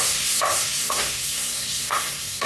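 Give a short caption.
Sliced shiitake mushrooms and pork belly stir-frying in hot oil over high heat.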